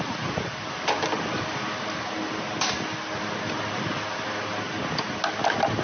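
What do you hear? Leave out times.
Scattered sharp clicks and knocks of hand tools at work on an engine.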